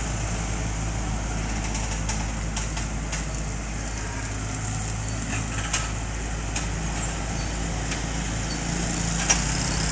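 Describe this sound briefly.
Komatsu PC78 excavator's diesel engine running steadily while working, with a few sharp knocks.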